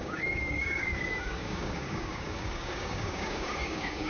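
A young girl's high squeal of laughter, held for about a second, over a low steady rumble.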